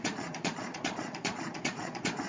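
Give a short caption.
1916 International Harvester Mogul 6 hp hopper-cooled single-cylinder stationary engine running.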